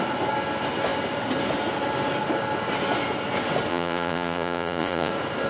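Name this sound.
train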